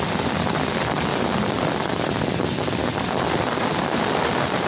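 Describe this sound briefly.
Heavy rain falling steadily on trees, leaves and waterlogged ground, a dense even hiss.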